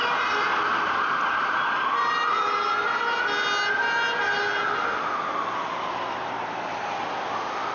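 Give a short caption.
Emergency vehicle siren.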